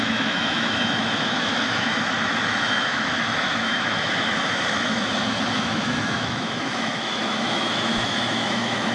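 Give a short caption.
Jet airliner engines running with a steady high whine over a continuous rushing roar.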